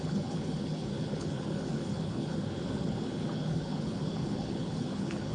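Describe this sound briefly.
Pot of sinigang broth at a hard rolling boil on a stovetop burner: a steady rushing, bubbling noise, with a couple of small clicks.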